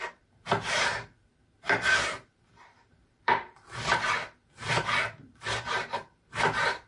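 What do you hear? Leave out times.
Kitchen knife slicing an eggplant into chunks on a wooden cutting board.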